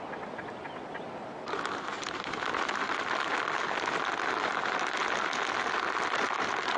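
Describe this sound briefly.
A hand stirring and squeezing dry fishing groundbait in a plastic bucket.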